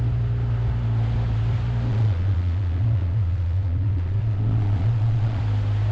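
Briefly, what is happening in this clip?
ATV engine running with a steady low hum, its note rising and dipping a little now and then as it crawls through mud ruts and puddles.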